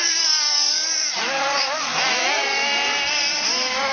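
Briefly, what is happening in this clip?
Several radio-controlled off-road cars' small nitro engines buzzing together at a high pitch, each rising and falling over and over as they throttle up and back off.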